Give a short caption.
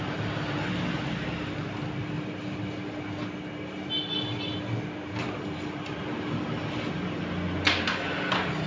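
Rolled-ice-cream machine's refrigeration unit humming steadily on one tone, with metal spatulas scraping across the frozen plate as ice cream is spread and scraped up into rolls, and a few sharp taps of the spatulas.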